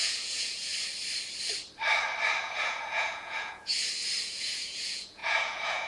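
A man breathing loudly and deliberately during a Pilates exercise: about four long breaths of roughly a second and a half each, alternating in and out, paced to the exercise.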